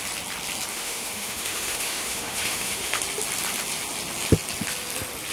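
Steady rushing of a waterfall, with one short knock a little past the middle.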